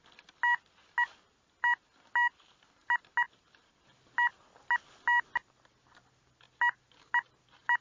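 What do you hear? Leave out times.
Metal detector beeping over a dug hole.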